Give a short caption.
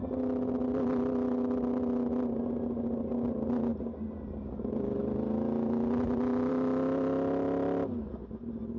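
Yamaha YZF-R1 60th Anniversary Edition's crossplane inline-four running through an Arrow Pro race exhaust under way, mostly at low to moderate revs.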